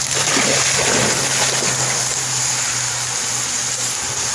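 A Rottweiler splashing as it wades into a shallow creek and swims, with a cluster of splashes in the first second or so. A steady low hum runs underneath.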